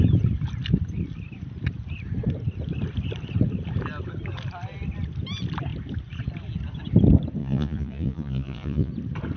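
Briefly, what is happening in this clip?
Shallow water sloshing and splashing as several people wade and work a net, over a dense, uneven low rumble, with voices in the background.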